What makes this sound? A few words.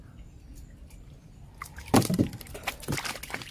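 water splashing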